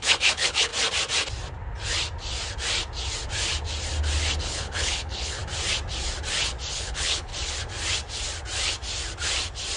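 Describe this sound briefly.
A cast Alumilite resin emblem rubbed back and forth on sandpaper laid over a curved truck body panel, wearing its back down to the panel's contour.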